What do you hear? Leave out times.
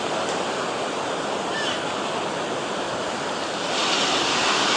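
Steady outdoor rushing noise, with no voices or calls standing out.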